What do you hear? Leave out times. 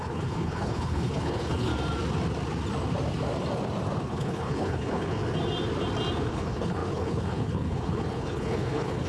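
Steady road and wind noise from a Honda SP125 motorcycle riding in highway traffic, with brief vehicle horn toots sounding several times.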